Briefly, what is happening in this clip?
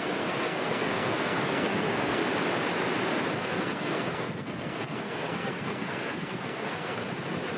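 Upper Cataract Falls, a waterfall, rushing with a steady roar of falling water that swells and eases a little in loudness.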